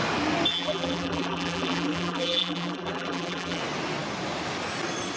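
Erode WDG3A diesel locomotive's ALCO engine chugging as it hauls an empty LHB coach rake away, under a steady rumble of the moving train. A brief horn-like toot sounds about two seconds in.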